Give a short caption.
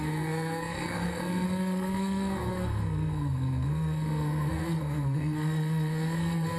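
Rotax DD2 kart's 125 cc single-cylinder two-stroke engine at racing speed, heard from on board, its pitch climbing and falling through the lap.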